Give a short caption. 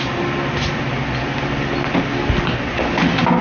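Scattered clicks and knocks of a tablet in a hard cover and books being handled and set down on a table, over a steady low hum.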